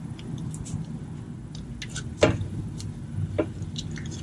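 Scattered light clicks and a few sharper knocks from a long wrench on the serpentine belt tensioner and the belt being worked around the engine pulleys, the loudest knock a little past halfway, over a steady low hum.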